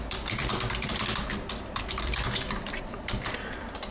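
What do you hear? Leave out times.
Typing on a computer keyboard.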